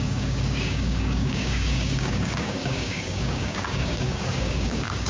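A knife filleting a red sea bream on a cutting board: cutting strokes along the bones with a few sharp clicks of the blade on the board, several in quick succession near the end, over a steady background hiss.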